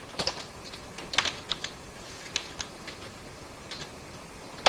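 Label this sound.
computer keyboard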